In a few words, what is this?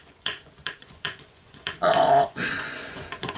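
screwdriver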